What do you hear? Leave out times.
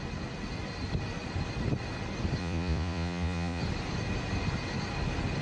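Warship under way in heavy sea: a steady rush of wind and water noise with thin high whining tones over it, slowly growing louder.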